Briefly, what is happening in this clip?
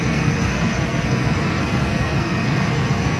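Steady whirring hum of running machinery.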